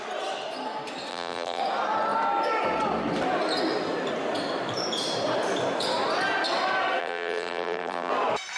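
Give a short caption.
Basketball game sound in an echoing arena: a ball bouncing on the court under overlapping crowd voices and shouts.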